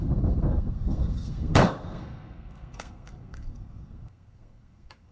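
A single shot from a 6.5 Creedmoor bolt-action rifle about one and a half seconds in, over a low rumble. A few sharp clicks follow over the next seconds.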